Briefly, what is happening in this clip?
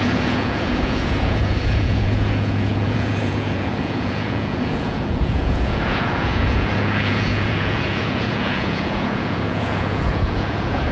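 V/Line Vlocity diesel multiple unit's engines working under load on a steep 1 in 48 climb: a loud, steady drone with a low hum.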